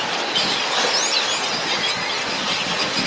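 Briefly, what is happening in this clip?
Many faint, quick high chirps of small birds over a steady rushing background noise.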